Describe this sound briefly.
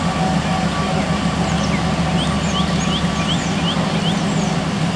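A steady low mechanical hum throughout.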